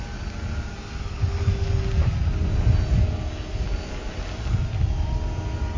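Several radio-controlled foam combat planes' motors and propellers buzzing overhead as they circle one another: a mix of faint, steady whines at different pitches that come and go as the planes turn. Under them runs a gusty low rumble on the microphone.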